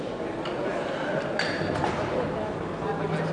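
Murmur of voices in a large hall, with a single sharp metallic clink a little under one and a half seconds in. A low steady hum joins near the end.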